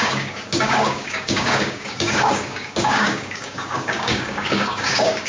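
Water splashing into a water rowing machine's acrylic tank in spurts, about two a second, driven by a hand-worked pump filling the tank with distilled water.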